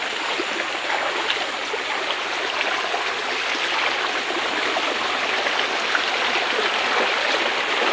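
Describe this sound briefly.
Shallow forest stream running over rocks, with a few short splashes of wading steps in the water.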